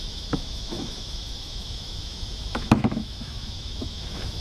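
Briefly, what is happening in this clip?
Ryobi scarifier with its dethatching cartridge started at a lowered, deeper setting.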